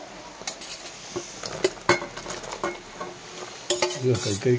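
A spoon clinking and scraping in a cooking pot as cooked pasta is tipped and stirred into boiled milk, with irregular knocks and clicks starting about half a second in. A short pitched tone joins the clatter during the last second or so.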